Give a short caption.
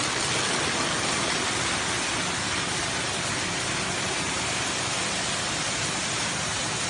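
RZFD-330 square-bottom paper bag machine running: a steady, dense mechanical clatter and whir from its rollers and folding gear.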